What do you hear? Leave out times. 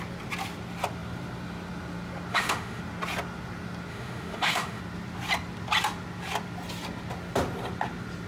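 Irregular clicks and knocks of 3D-printed plastic cowl parts being handled and fitted together, over a steady low hum.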